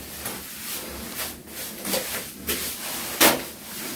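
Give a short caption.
Irregular scraping and short knocks of hand work on wet cement mortar, spreading and smoothing a bathroom floor's waterproofing coat.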